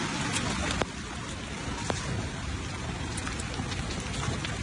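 Hail and rain pelting down: a dense, steady hiss with many sharp ticks of hailstones striking hard surfaces, one louder tick about half a second in.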